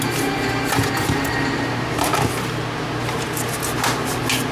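Clicks and light taps of a converter box's case cover being worked loose by hand, a handful of sharp clicks with the loudest about two and four seconds in, over a low steady hum.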